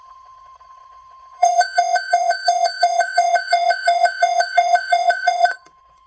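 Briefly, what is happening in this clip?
Midland weather alert radio sounding its alarm for a severe thunderstorm watch: a faint steady tone of the weather radio alert plays first.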